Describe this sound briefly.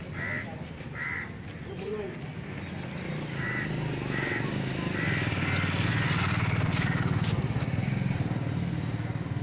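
A bird gives several short calls.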